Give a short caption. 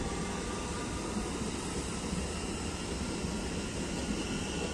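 Z 50000 "Francilien" (NAT) electric multiple unit pulling out.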